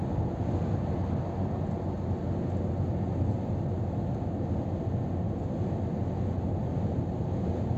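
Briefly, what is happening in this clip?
Steady cab noise of a Scania R500 truck cruising at motorway speed: a low drone from its 13-litre straight-six diesel mixed with tyre and wind noise, holding even throughout.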